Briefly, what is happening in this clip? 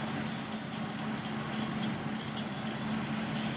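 Ribbon-rail work train creeping ahead while unloading continuous welded rail: a steady diesel engine hum under the noise of steel rail dragging off the cars onto the ties.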